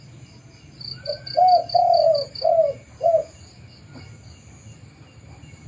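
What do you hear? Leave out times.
Spotted dove cooing: a phrase of four or five notes.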